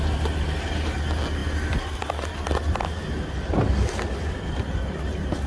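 Street traffic outside a waiting taxi, a steady low rumble with scattered clicks and knocks, including the click of the taxi's rear door handle being pulled about three and a half seconds in.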